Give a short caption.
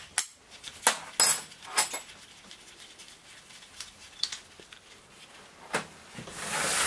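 Ratchet wrench clicking as it loosens the cylinder head bolts of a Yamaha XT600 engine.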